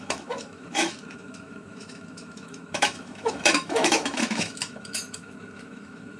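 Aluminium pressure cooker lid being fitted into the pot and locked shut: a few metal clinks and a knock about a second in, then a run of clanking and scraping metal from about three seconds in as the lid is worked into place.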